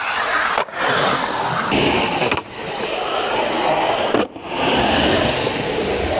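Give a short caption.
Skateboard wheels rolling over concrete bowl walls, broken by a few sharp clacks of the board on the concrete.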